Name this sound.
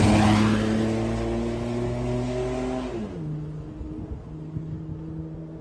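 SUV engine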